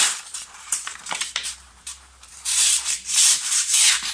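A sheet of paper dragged against the Estwing axe's edge, rasping and tearing in several strokes rather than slicing cleanly. The tearing is the sign of a dull, roughly ground edge.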